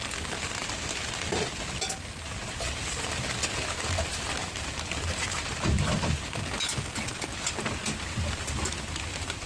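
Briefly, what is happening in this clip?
Steady rain hiss, with a few sharp cracks and knocks scattered through it.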